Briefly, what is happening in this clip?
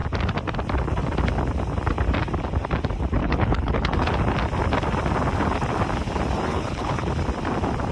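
Wind buffeting a phone microphone.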